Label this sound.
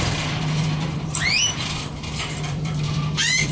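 canary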